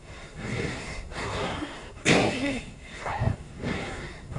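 People breathing hard through push-ups: a string of short, puffing breaths about a second apart, with a louder, sharper one a little past two seconds in.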